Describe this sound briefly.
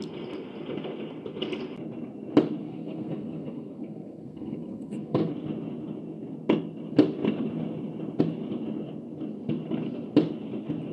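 Fireworks going off: a dense string of bangs and pops over a constant rumble of distant explosions.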